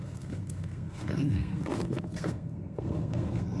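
Phone handling noise close to the microphone: a few scattered knocks and rustles over a faint low steady hum.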